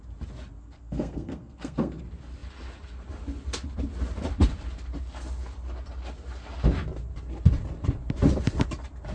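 Scattered knocks and scuffs of cardboard boxes being pulled out and shifted about, over a low steady hum.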